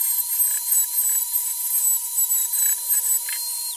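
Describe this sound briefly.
Corded Dremel rotary tool with a carbide burr grinding at a brazed crack in a cast-iron lathe tailstock.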